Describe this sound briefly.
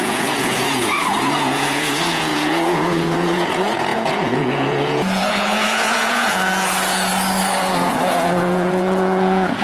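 Mitsubishi Lancer Evolution rally car's engine revving hard, its pitch climbing and dropping several times as the driver shifts and lifts through a tight chicane, with tyres squealing.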